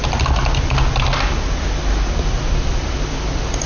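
Computer keyboard being typed on: a quick run of keystrokes in the first second and a half, then a few more keystrokes near the end, as a password is entered a second time to confirm it.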